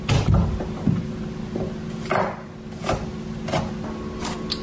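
Kitchen knife chopping garlic on a wooden cutting board: about ten sharp, irregular knocks, one or two a second.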